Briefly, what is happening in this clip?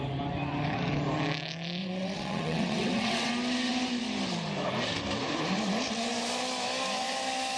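Two drift cars sliding in tandem, their engines revving up and falling back again and again as the drivers work the throttle, with tyres squealing and skidding throughout.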